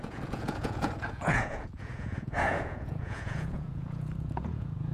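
Dirt bike engine idling with a steady low note, under the rider's hard, heavy breathing: loud panting exhales about every second or so, strongest in the first three seconds.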